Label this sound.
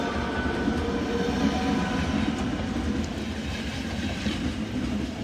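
train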